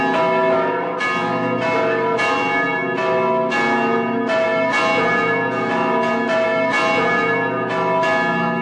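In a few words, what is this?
church bell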